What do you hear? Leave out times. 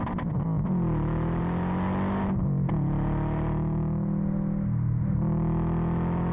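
Turbocharged Subaru WRX flat-four (EJ257 short block, EJ205 heads, VF39 turbo) heard at the tailpipe of its 3-inch turbo-back exhaust with Magnaflow muffler.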